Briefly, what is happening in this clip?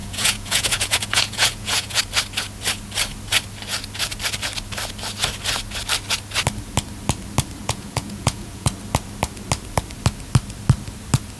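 Close-up paper-crafting sounds: scattered paper rustles and sharp clicks.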